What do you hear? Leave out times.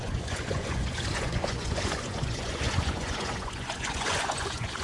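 Wind rumbling on the microphone over water lapping and splashing close by.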